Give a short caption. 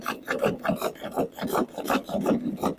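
Hand-milking a cow.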